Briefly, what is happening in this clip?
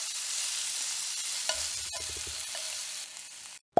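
Thin slices of beef brisket (chadolbagi) sizzling in a dry nonstick frying pan, with no oil added.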